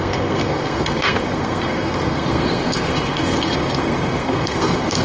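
White plastic fork pressing and cutting into a slice of no-bake cheesecake in a gelatin shell, with soft squishing and a few light clicks and taps from the tines and the Froot Loops cereal. One sharper click comes about half a second in.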